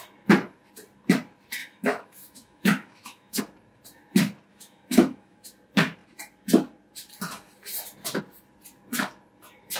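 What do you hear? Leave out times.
A person doing frog jumps.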